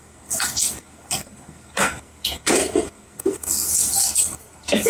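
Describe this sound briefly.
Close-up wet eating sounds of someone biting and chewing seasoned corn on the cob.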